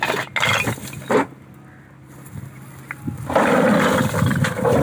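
Old fired bricks clattering onto a pile: a few sharp crashes in the first second and a half as a basin-load is dumped, then a wheelbarrow load tipped out, the bricks tumbling and scraping out together for about two seconds near the end.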